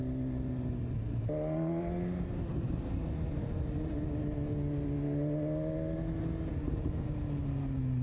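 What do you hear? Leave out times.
Motorcycle engine under way, its revs rising and falling.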